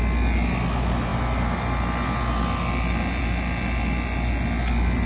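2004 Goodman PHKJ042 3.5-ton packaged heat pump running in cooling mode: a steady low hum from the compressor and the outdoor fan.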